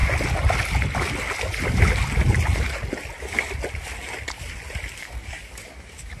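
Bare feet wading and splashing through shallow water, giving way to quieter steps on grass about halfway through, over a low wind rumble on the microphone.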